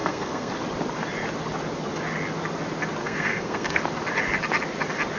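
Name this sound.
duck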